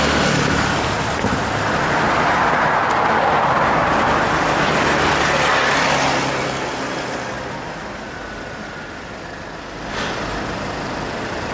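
Road traffic: vehicles passing one after another, each swelling and fading, the sharpest pass just before six seconds in, after which it quiets down for a few seconds.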